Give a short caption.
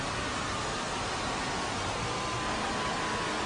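Heavily distorted, effect-processed logo soundtrack: loud hiss with faint warbling pitch glides.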